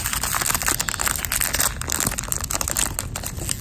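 Paper wrapper of a 1992 Bowman baseball card pack being torn open and peeled back by hand. It makes a continuous run of small, sharp crackles and crinkles.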